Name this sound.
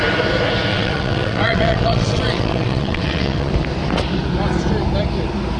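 engine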